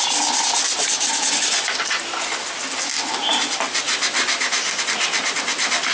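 Corrugated plastic (Coroplast) strip being scuffed by hand with sandpaper: quick back-and-forth scraping strokes, densest in the first two seconds and then in shorter bursts. The scuffing roughens the plastic so hot glue will grip it.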